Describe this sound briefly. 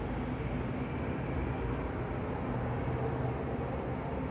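Steady rumble of vehicles going by.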